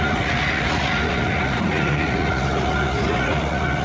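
Steady low rumble with a faint steady hum, the background sound of a covered Shinkansen platform.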